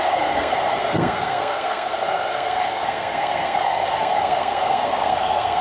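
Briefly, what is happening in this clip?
Handheld hair dryer blowing steadily on a freshly bathed dog's damp coat.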